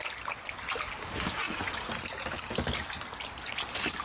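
Water splashing as a hooked crucian carp thrashes at the surface and a landing net is dipped into and lifted through the water, with irregular splashes and drips; the loudest splash comes about three seconds in.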